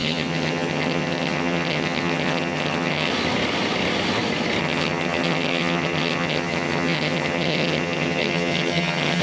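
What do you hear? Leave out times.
Two-stroke chainsaw cutting into a standing log during chainsaw carving. The engine's pitch wavers up and down continually as the saw is worked into the wood.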